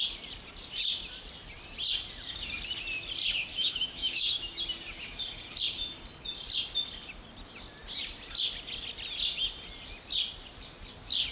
Sound effects > Animals
250427-15h49 Gergueil Bird
Subject : A bird in Gergueil Date YMD : 2025 04 27 15h49 Location : Gergueil France. Hardware : Zoom H5 stock XY capsule. Weather : Processing : Trimmed and Normalized in Audacity.
2025, Ambience, April, bird, Gergueil, H5, Outdoor, Rural, Spring, Village, XY, Zoom